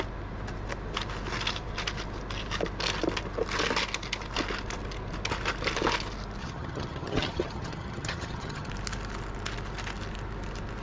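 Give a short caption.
Hands and tools working on a PlayStation console.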